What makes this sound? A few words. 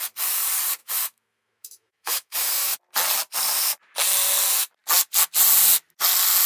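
cordless drill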